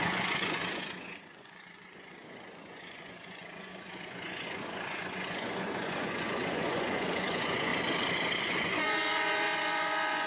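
Toy trains running on plastic track: a rumble and rattle of motor and wheels, loud at first as one train passes and goes away, then slowly growing as another comes in. A train horn sounds once for about a second and a half near the end.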